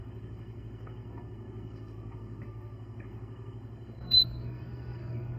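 Yokekon cool-warm mist humidifier running with a low steady hum, which gets a little louder about three and a half seconds in. Shortly after, its touch control panel gives a single short high beep.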